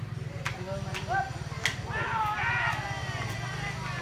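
People talking close by, with three sharp clicks in the first two seconds, over a steady low hum.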